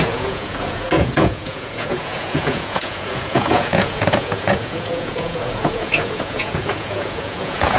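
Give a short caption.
Small pin hammer tapping track pins through model railway track into cork.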